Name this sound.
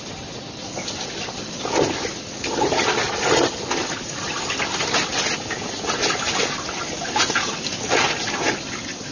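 hand washing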